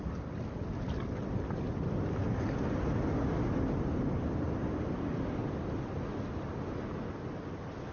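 Ocean surf: a wave swells, peaking about three seconds in, then washes back and fades.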